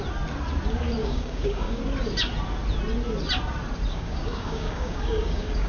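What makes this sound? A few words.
dove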